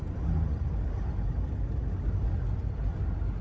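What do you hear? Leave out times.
Kenworth T680 semi-truck driving, heard from inside the cab: a steady low engine drone under road noise.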